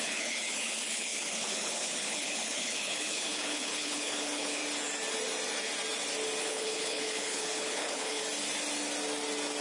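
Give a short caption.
Steady, loud machine noise.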